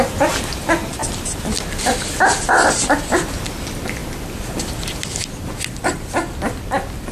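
A litter of two-week-old Labrador Retriever puppies making many short squeaks and whimpers as they crawl over each other, loudest a little after two seconds in. A few sharp clicks come around five seconds in.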